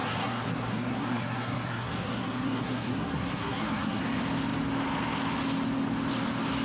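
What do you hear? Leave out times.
John Deere C670i HillMaster combine harvester running while harvesting wheat.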